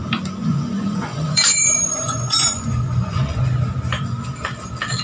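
Small metal parts clinking while the 10 mm bolts of a manual gearbox's reverse-gear selector are unscrewed and handled: two louder ringing clinks about one and a half and two and a half seconds in, with lighter ticks between.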